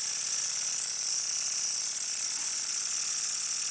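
Stuart 10V single-cylinder vertical model steam engine running fast and smoothly on compressed air: rapid, even exhaust beats over a steady hiss of air.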